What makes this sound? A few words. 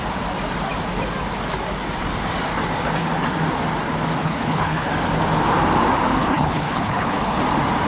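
engine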